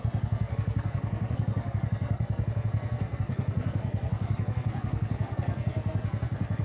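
A motorcycle engine running steadily at idle close by, a low sound with a fast, even pulse.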